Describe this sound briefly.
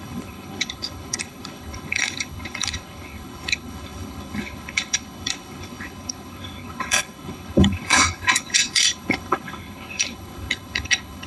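Irregular clicks and light knocks of a small plastic toy train chassis and its tiny screws being handled, unscrewed and set down on a table as it is taken apart. A few sharper knocks stand out.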